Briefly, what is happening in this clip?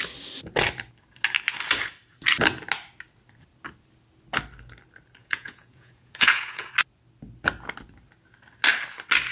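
Small neodymium magnetic balls clicking as they snap together into rows and layers.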